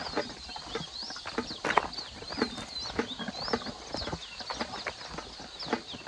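A bird chirping over and over in short rising-and-falling notes, with irregular footsteps crunching underneath.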